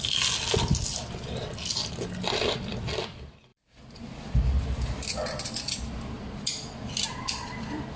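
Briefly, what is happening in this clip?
Raw potato being peeled with a vegetable peeler.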